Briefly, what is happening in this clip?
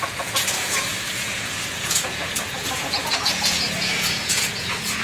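Chickens clucking in short calls, with scattered small clicks and rustles.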